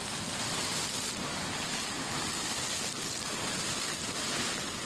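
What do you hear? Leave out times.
Minute Man Geyser erupting.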